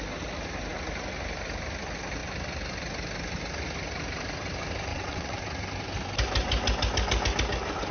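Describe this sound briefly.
Diesel tractor engines running with a steady knocking beat.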